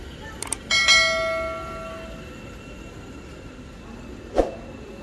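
A single bell-like ding about half a second in, ringing out and fading over about a second and a half, just after two short clicks. A sharp knock comes near the end.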